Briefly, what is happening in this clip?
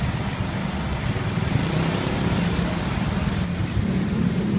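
Busy city road traffic: car, bus and motorbike engines running with tyre noise and a low engine hum.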